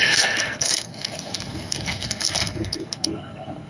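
Foil wrapper of a trading-card pack crinkling as it is torn open by hand, with light rustles and clicks that thin out after about three seconds.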